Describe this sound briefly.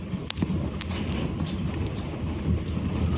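Vehicle rumble on a rough gravel road, heard from inside a car's cabin: a steady low rumble with scattered sharp clicks and knocks.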